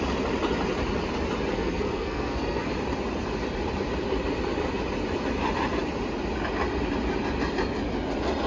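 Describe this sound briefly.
Freight train's covered hopper cars rolling past: a steady rumble of steel wheels on the rails, with a clickety-clack from the wheels.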